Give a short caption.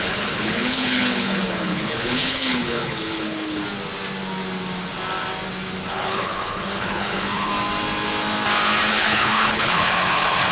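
Suzuki Swift race car's four-cylinder engine heard from inside the cabin under racing load. The revs rise and fall through the gears.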